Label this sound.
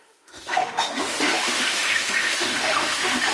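water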